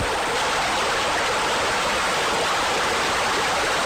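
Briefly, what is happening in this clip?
Steady rush of running water, like a fountain or waterfall.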